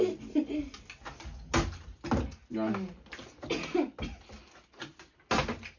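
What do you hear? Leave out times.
Sharp knocks of a bottle landing on a hard surface.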